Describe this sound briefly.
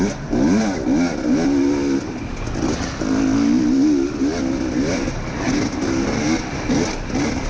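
Enduro dirt bike engine heard from on board, revving up and down over and over as the bike is ridden along a rutted, muddy forest trail.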